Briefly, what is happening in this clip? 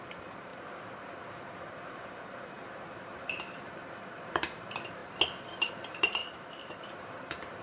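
Metal spoon clinking and scraping against a glass mixing bowl while stirring a ginger, soy sauce and mirin marinade, in sharp separate clinks. Later come a few louder clatters of kitchenware and a short quick run of ticks.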